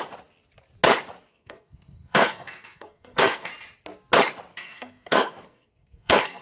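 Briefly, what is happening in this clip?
Handgun fired in a fast course of fire: about two dozen sharp shots in quick pairs and short strings, each with a brief echo.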